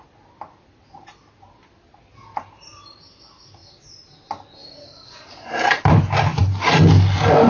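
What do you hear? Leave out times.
Handling noise of a computer motherboard and tools on a workbench.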